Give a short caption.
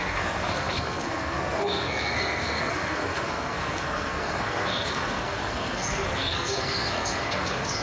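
Small songbirds chirping and calling now and then over a steady background hiss.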